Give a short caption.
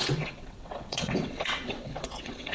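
Close-miked person biting and chewing soft cheese-stuffed baked bread, a steady run of small bites and chewing noises.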